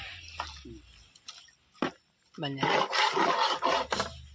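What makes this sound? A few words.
ladle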